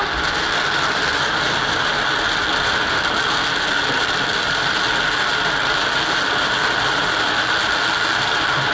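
Dense crackling of many distant New Year's Eve fireworks going off at once, blending into a steady, even hiss.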